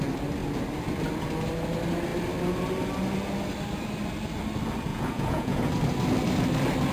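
Electric multiple unit running alongside the platform, wheels rumbling on the rails, with a motor whine that rises slowly in pitch.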